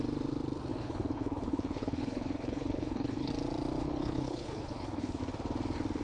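Four-stroke single-cylinder dual-sport motorcycle engine running steadily at trail pace, easing off briefly about four and a half seconds in.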